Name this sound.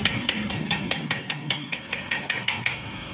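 metal tapping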